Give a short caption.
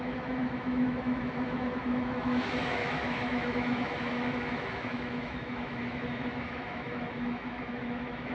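Steady road and engine noise of a car driving through a road tunnel, heard from inside the cabin: a constant low hum under a dense rumble.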